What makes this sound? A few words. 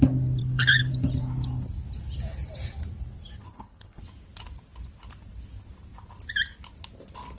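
cockatiel chick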